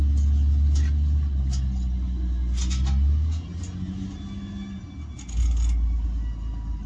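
A vehicle engine idling, a low steady rumble that drops away for a couple of seconds midway. Light scattered clicks of a socket ratchet tightening a bolt on a metal mirror protector.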